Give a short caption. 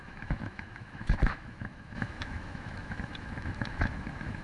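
Mountain bike rolling down an asphalt street, its frame and handlebars rattling and clunking over bumps in the road, heard through a handlebar-mounted camera. Irregular sharp knocks stand out from the steady rumble.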